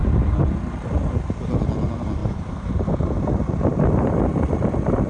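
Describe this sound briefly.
Engine and road noise of a vehicle on the move, a steady rough rumble, with wind buffeting the microphone.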